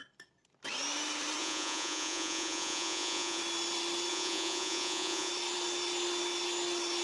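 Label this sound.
hand mixer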